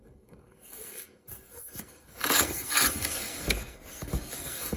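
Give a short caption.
Cardboard boxes scraping and rubbing against each other as packed inner boxes are pulled out of a shipping carton.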